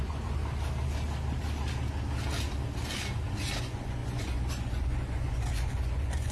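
Backhoe loader's diesel engine running steadily, louder from about four and a half seconds in, with scattered scraping and clinking of broken paving stones and rubble.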